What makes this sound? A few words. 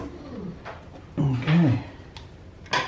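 screwdriver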